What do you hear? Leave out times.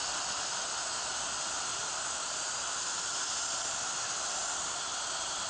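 Air die grinder with a Scotch-Brite disc running at full speed against the metal of a pump's seal bore, cleaning it up.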